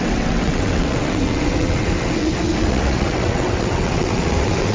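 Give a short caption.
Two MTR M-train electric multiple units running through a station over a steady rumble of wheels on rail. In the first part a traction-motor whine rises in pitch as one train accelerates away.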